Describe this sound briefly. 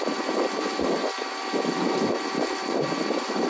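Mazak QTN-350 CNC turning center cutting a spinning part with coolant flowing: an uneven rushing, hissing cutting noise over a steady whine in several pitches, with a few sharp ticks.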